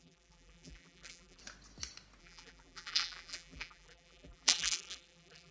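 Protective plastic film being peeled off the metal base plate of a Deepcool AG620 CPU cooler: faint crinkling and tearing with small clicks, louder about three seconds in and again about five seconds in.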